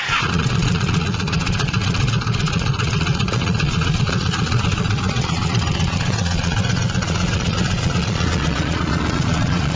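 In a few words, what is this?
motorcycle engine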